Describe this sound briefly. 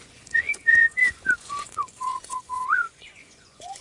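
A person whistling a tune in three phrases of steady held notes, each ending in a quick upward flick.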